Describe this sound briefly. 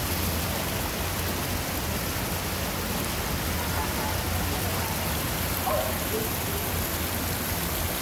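Water splashing down a small cascade of stone steps into a river channel, a steady rushing.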